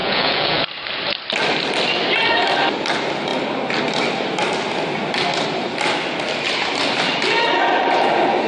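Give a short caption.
Ball hockey stick and ball clicking and knocking on a hard sport-tile floor as a player stickhandles up the rink, over the hubbub of spectators' voices in a hall.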